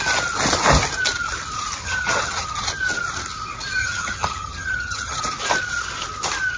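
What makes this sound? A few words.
bird call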